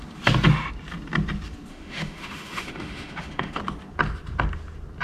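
Scattered light clicks and taps of handle hardware being handled and fitted to drawer fronts, with a louder knock just under half a second in.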